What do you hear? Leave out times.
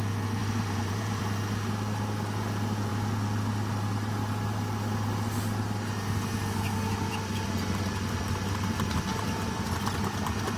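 Diesel engine of a Sany SY80C-9 excavator running steadily, a constant low hum with no change in speed.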